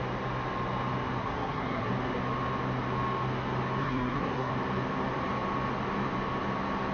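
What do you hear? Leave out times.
JR 209 series 2100-subseries electric train running between stations: a steady rolling rumble from its MT68 traction-motor bogies, with a thin whine that rises slowly in pitch.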